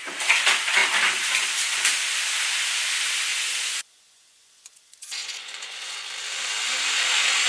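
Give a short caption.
Power drill spinning an adjustable circle cutter through a watermelon's rind, its pitch sweeping up and down as the speed changes.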